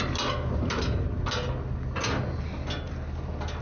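A metal gate latch being worked by hand: a run of sharp metallic clacks and rattles, the loudest about two seconds in, over a steady low hum.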